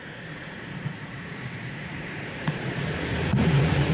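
Hands handling and pressing a sticky webcam ribbon cable along the edge of a laptop display panel: a faint rustle of handling that grows slowly, with a small click and then a sharper click near the end.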